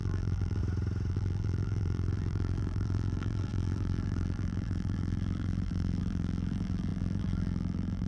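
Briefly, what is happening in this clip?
Two-stroke engine of a Kawasaki KDX220 dirt bike running at low, steady revs, with no blips of the throttle.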